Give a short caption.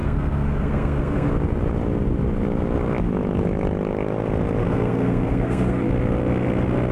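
Honda CG Fan 150's single-cylinder four-stroke engine running hard at steady high revs through a Torbal Racing aftermarket exhaust while the bike cruises at highway speed.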